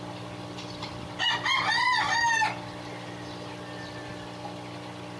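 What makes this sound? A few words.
rooster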